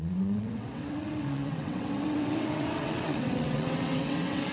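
Drag-racing Jeep's engine at full throttle as it launches down a dirt drag strip, its pitch climbing, dropping sharply at a gear shift a little past halfway, then climbing again. A growing hiss rides over the engine as the tires throw dirt.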